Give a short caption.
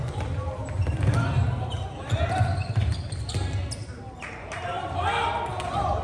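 Floorball players shouting calls to each other, echoing in a large sports hall, over frequent low thuds from play on the court floor.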